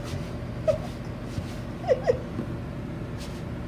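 Tabby cat making three short, high mews: one about half a second in, then two in quick succession just past the middle, each dipping slightly in pitch.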